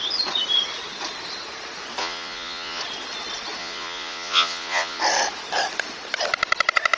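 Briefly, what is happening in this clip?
Outdoor ambience with a small bird chirping briefly and scattered light knocks.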